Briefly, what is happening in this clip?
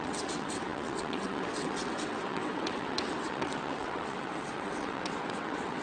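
Chalk writing on a chalkboard: a run of quick, short scratches and taps as the letters are written, over a steady background noise.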